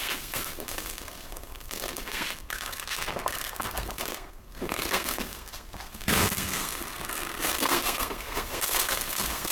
Rumelange, Luxembourg - Breaking ice plates
Walking in big ice plates and breaking it.